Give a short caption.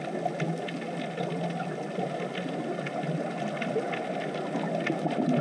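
Underwater recording of scuba regulator bubbles.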